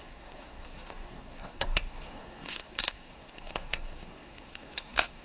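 Plastic engine wiring-harness connectors and clips being handled and pushed into place, giving a scatter of sharp clicks and light rattles at irregular intervals.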